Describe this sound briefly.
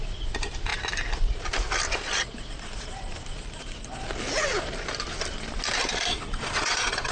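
Small metal items clinking and knocking as they are handled, in irregular clicks with stretches of rustling between.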